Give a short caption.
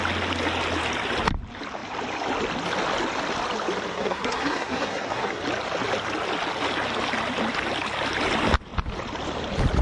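Fast river current rushing and splashing close by, a steady wash of water noise.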